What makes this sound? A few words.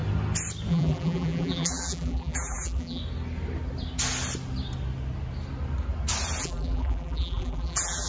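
spray gun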